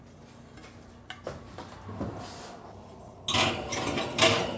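Enamelled baking dish being slid onto a metal oven rack: a faint click, some rubbing, then louder scraping and clattering from about three and a half seconds in.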